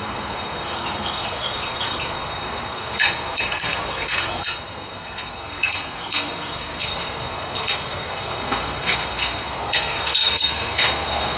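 Sharp metallic clinks and clanks, about a dozen spread over the last eight or nine seconds and loudest about ten seconds in, as a homemade angle-iron piston stop, its bolts and hand tools are set down and fitted on the bare deck of a Ford 460 big-block engine. A steady hiss runs underneath.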